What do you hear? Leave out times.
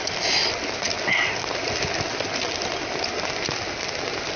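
Campfire embers crackling, with irregular sharp pops and clicks over a steady hiss.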